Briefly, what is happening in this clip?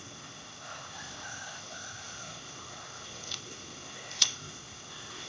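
A rooster crowing faintly in the background, and two sharp clicks.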